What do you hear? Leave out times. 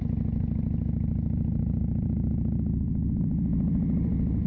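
Harley-Davidson Dyna Fat Bob V-twin running under way through a KessTech ESM3 exhaust, loud and steady.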